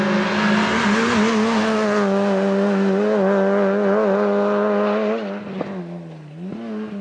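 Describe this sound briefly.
Small rally hatchbacks, a Renault Clio and a Peugeot 106, driving past one after another with their petrol engines revving high and the pitch wavering through gear changes.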